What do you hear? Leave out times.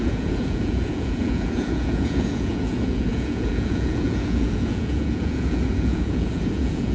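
Freight train of covered hopper cars rolling past: a steady low noise of wheels running on the rails.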